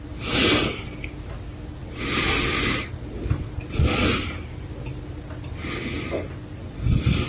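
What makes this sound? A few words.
breathing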